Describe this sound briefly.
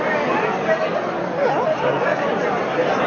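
Crowd chatter: many people talking at once at a steady level, with no single voice standing out.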